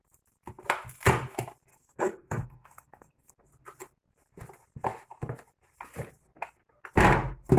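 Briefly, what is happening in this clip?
Cardboard shipping box being opened by hand: a series of irregular rustles, scrapes and tears as the flaps are pulled back.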